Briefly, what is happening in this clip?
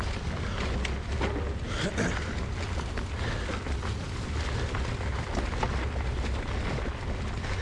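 Heavy wind rumble on the microphone of a mountain biker's camera while riding, with scattered short clicks and knocks over it.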